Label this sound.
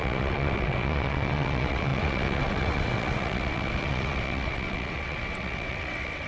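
jet engine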